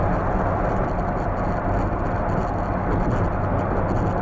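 Steady engine and road noise inside a moving car's cabin: an even low drone with no distinct events.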